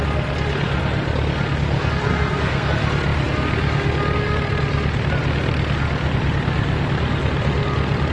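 Cessna 140's small piston engine and propeller droning steadily as the light plane flies past.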